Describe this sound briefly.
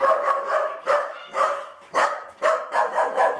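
A dog barking over and over in quick succession.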